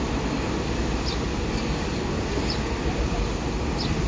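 Steady low rumble of shipyard machinery, with faint short high chirps repeating about every second and a half and a sharp metallic click near the end.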